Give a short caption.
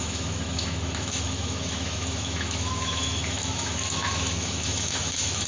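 Whole garlic cloves frying in hot oil in a small pan.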